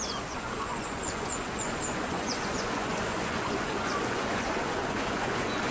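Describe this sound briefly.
Nature-sound ambience.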